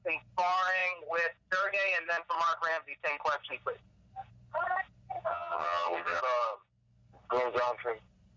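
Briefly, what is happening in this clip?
Only speech: a person talking over a conference-call telephone line, with a faint low hum heard in the pauses.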